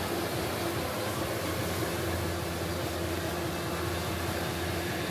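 Several motorcycles riding inside a steel-mesh globe of death, their engines blending into one loud, steady drone.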